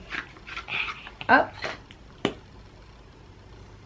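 A single sharp click about two and a half seconds in, typical of the cap of a plastic cream tube snapping open.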